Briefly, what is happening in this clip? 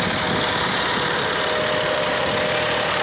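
Massey Ferguson 9500 tractor's diesel engine running steadily under load while pulling a duck-foot tiller through the soil.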